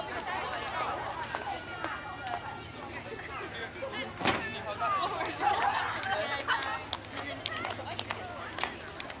Sandbanks Beach, Dorset - People passing on the prominade, Sandbanks.
Late March, sunny weather on the beach. Recorded on a Fostex FR-2LE Field Memory Recorder using a Audio Technica AT815ST and Rycote Softie
30 March 2012, 13:03